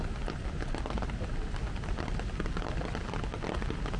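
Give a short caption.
Heavy rain falling on an umbrella overhead: a dense, irregular patter of sharp drop hits over a steady hiss of rain on the forest and the wet boardwalk.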